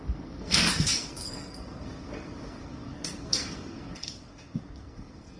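A golden retriever shifting and getting up on a vinyl plank floor: a few short scuffling and rattling noises, the loudest just over half a second in and another about three and a half seconds in.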